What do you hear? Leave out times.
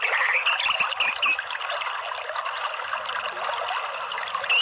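Steady rush of flowing water.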